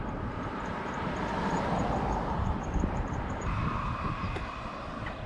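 Road traffic passing close by on a bridge: a vehicle's rush of engine and tyre noise swells about two seconds in and fades away, over the rumble of wind on the microphone of a moving bicycle.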